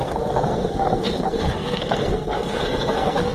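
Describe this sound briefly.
Longboard urethane wheels rolling fast on rough asphalt, a steady rumbling hiss, with wind buffeting the microphone.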